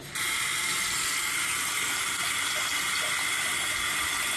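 Bathroom sink faucet turned on about a third of a second in, then running steadily onto the pop-up drain stopper as the stoppered basin starts to fill to test the drain.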